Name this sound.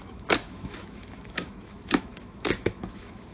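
slime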